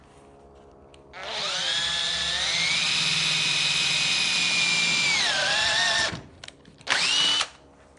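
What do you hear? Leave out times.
Electric drill boring a smaller through-hole in a wooden workbench top.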